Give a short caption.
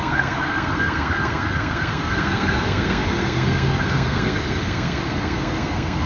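An emergency vehicle siren.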